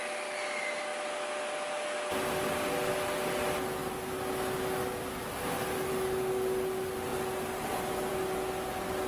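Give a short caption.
EF81 electric locomotive standing with its cooling blowers running: a steady machine hum with a whir and several held tones.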